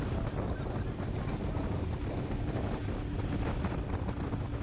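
Engine of a small open motorboat running at a steady hum while underway, with wind buffeting the microphone and water rushing past the hull.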